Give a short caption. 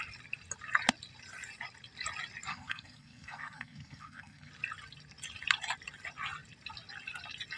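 Raw chicken being mixed by hand with mustard oil and spices in a steel bowl: wet squelching and scattered small clicks against the bowl.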